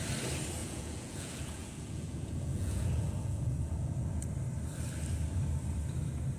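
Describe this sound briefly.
Car driving on a wet road, heard from inside the cabin: a steady low engine and road rumble, with several brief hissing swishes of tyres through water on the pavement.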